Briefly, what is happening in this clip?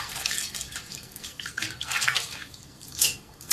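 Water splashing and running at a bathroom sink in irregular bursts, as someone washes at the basin.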